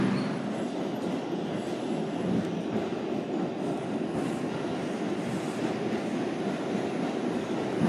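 Steady running noise heard inside an R142 New York City subway car moving through the tunnel: the wheels on the rails and the car's running gear make an even rumble.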